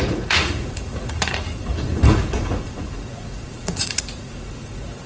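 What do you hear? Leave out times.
Kitchen handling clatter: a scattered series of sharp clicks and light knocks.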